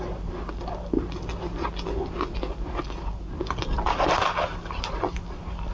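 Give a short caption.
Close-up chewing and crunching of soft, powdery cotton ice, in irregular crunchy bites with many short sharp clicks. The clicks are likely a metal spoon against a plastic bowl.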